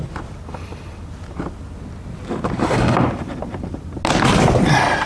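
Screwdriver prying at the plastic clips that hold a fog-light bezel in the back of a Volvo S60 front bumper cover: a sharp click about three seconds in, then a sudden loud crack and about a second of rattling, scraping plastic as the bezel pops free.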